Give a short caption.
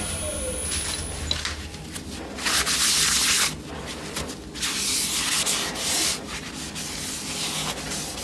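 A wood lathe spins down, and a paper towel is rubbed in uneven strokes over the stopped burl-and-resin bowl.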